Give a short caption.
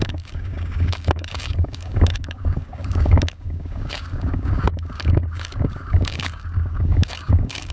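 An 81-litre windsurf wave board planing fast over chop: rushing spray hiss and the hull slapping the waves in quick, irregular knocks, over a steady low rumble of wind on the microphone.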